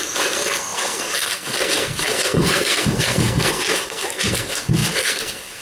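A spatula scraping and clicking against a mixing bowl in quick, uneven strokes while stirring stiff, crumbly biscuit dough, which may hold too much flour.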